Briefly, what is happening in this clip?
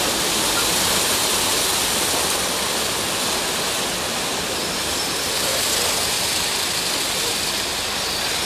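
Stargate S6 automatic car wash gantry at work: its spinning anti-scratch brushes and water spray make a steady, even rush of noise.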